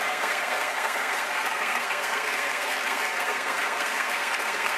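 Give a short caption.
Concert audience applauding steadily, a dense and even clapping.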